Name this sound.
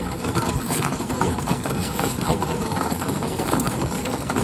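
rain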